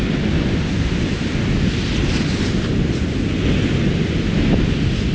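Wind buffeting the microphone: a steady, heavy low rumble, with a few faint rustles about halfway through and near the end.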